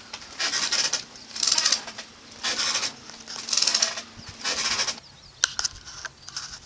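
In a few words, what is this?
fish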